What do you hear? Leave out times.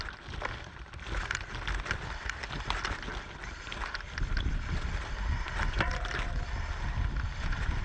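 Loud wind noise buffeting the microphone.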